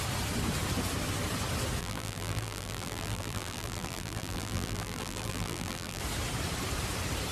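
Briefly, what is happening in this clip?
Steady rain falling on a surface.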